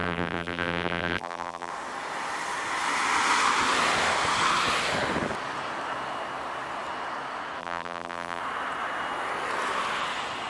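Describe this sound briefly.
Jet engines of a twin-engine widebody airliner running at takeoff power through the takeoff roll, lift-off and climb-out.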